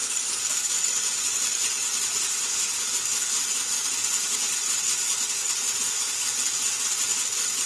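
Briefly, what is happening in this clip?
Merkur metal construction-kit model of a single diesel-engine cylinder running, its crank, pushrods, rocker arms and bolted steel strips giving a steady, even metallic clatter.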